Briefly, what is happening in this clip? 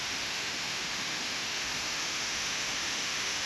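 Small forest waterfall pouring down a rock face into a shallow pool: a steady rush of falling water.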